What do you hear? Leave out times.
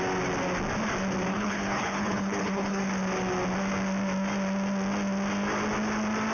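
Renault Clio Cup III race car's 2.0-litre four-cylinder engine running hard at high revs, heard loud from inside the cockpit over road and wind noise. Its pitch holds steady and steps down or dips briefly several times at gear changes.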